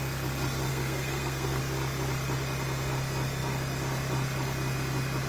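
Honda EU1000i inverter generator's small single-cylinder four-stroke engine running steadily with nothing plugged in: an even, unchanging hum.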